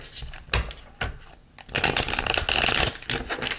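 A deck of oracle cards being shuffled by hand on a wooden table: a sharp tap just after the start and another a little before half a second in, then about a second of rapid card flutter around the middle as the two halves are riffled together.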